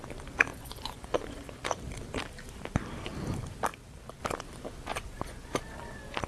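Close-miked chewing of a mouthful of sweet potato leaves, with frequent irregular wet clicks and lip smacks.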